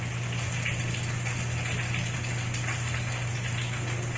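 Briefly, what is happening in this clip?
Steady crackly hiss with a low hum underneath, and a few faint ticks scattered through it.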